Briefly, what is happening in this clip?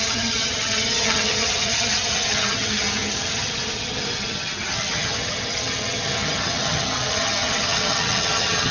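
3DR Solo quadcopter's motors and propellers running steadily as it climbs and flies off after takeoff: a layered whining hum whose pitch wavers slightly.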